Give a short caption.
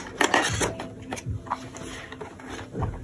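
Light taps, clicks and rustling of cardboard card-deck boxes being handled and moved over a plastic box insert.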